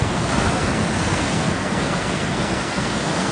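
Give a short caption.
Small sea waves breaking and washing up the sand.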